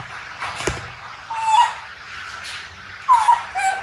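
Baby macaque crying with short, high calls: one a little before two seconds in, then two more close together near the end.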